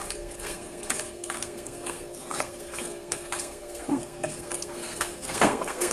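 Wooden pestle grinding tomato and chili sambal terasi against a ceramic plate: repeated scraping, knocking strokes, roughly two to three a second, over a steady low hum.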